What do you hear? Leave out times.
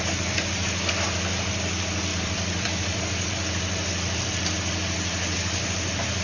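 Prawns searing in hot oil in a pan, a steady frying sizzle over a low steady hum.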